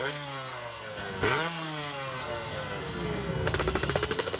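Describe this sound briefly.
Yamaha F1ZR's two-stroke single-cylinder engine running through an SMR Jogja racing exhaust.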